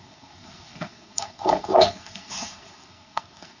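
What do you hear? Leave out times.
A few clicks and knocks as the e-liquid dropper bottle is capped and the box-mod vape handled.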